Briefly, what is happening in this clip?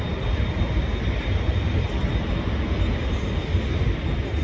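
Boeing 737-700 jet airliner with CFM56 engines on final approach passing low overhead.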